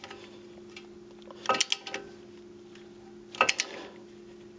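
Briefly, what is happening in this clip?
Ratchet of a click-type torque wrench clicking in short runs as it tightens a tie rod end castle nut, over a steady low hum.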